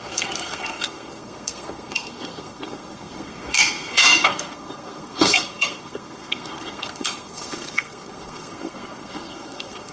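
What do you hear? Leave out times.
Metal fork clinking and scraping against a plate in scattered sharp clicks, with quieter chewing between.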